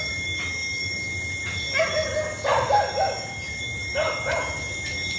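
A dog barking in short bursts, five or six times, over a steady high-pitched tone.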